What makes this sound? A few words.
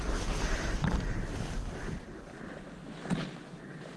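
rustling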